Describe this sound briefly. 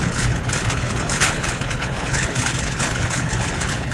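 Supermarket background noise while walking through the aisles: a steady low hum with frequent light clicks and rattles throughout.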